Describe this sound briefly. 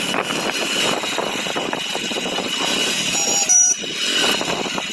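Riding on a motorcycle through road traffic: steady engine, wind and road noise on the microphone, starting abruptly just after a brief silence.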